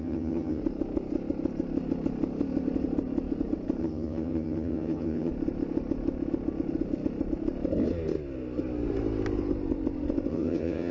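Two-stroke Kawasaki KDX dirt bike engine idling with a quick, uneven pulsing beat. About seven and a half seconds in it revs, its pitch climbing and falling several times.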